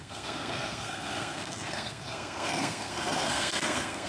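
Burning matchsticks and matchboxes: a steady hiss of flame that swells about three seconds in, with a few sharp crackles.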